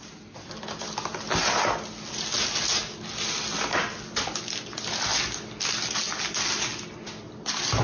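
Takeout food being unpacked and laid out on a table: bags and wrapping paper rustle, and plastic sauce cups and a styrofoam clamshell are set down with irregular light clicks and knocks. The loudest knock comes about a second before the end.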